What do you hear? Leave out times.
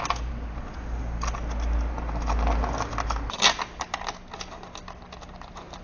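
Scattered light clicks and taps of screws being started by hand and the wooden stand and keyboard being handled, with a few sharper knocks.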